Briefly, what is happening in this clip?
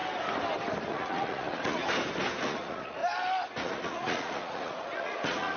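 A wrestling crowd shouting and chanting all through, with sharp thuds from the ring at irregular moments, one standing out in loudness early on.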